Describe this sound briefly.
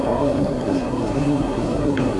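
Electric train's cab while it stands at a station.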